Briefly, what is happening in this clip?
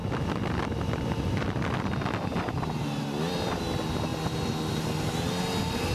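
Small tractor-type utility vehicle's engine running as it drives along.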